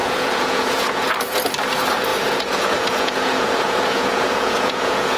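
Canon colour laser photocopier running with a steady hum. A few light clicks and knocks come about a second in and again near the end as objects are shifted on its glass.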